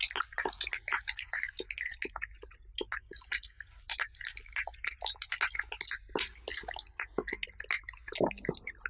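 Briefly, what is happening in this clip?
A cat eating soft chicken breast puree close to a microphone: rapid, wet chewing and mouth clicks in dense runs.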